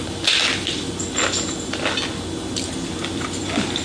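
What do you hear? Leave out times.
Biting into a crisp fried corn tostada shell topped with chicken salad.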